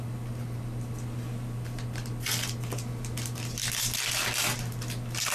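Wrapper of a Panini Prizm trading-card pack crinkling and tearing as it is pulled open by hand. It starts about two seconds in and is loudest in two bursts in the second half.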